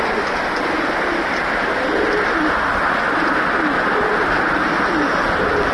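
Domestic pigeons cooing, repeated low coos about once a second, over a steady background hiss.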